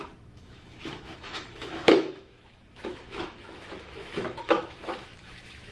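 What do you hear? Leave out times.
Unpacking a cardboard box of bakeware by hand: irregular rustling of cardboard and plastic wrap, with knocks and clatter as the metal baking pans are handled and lifted out.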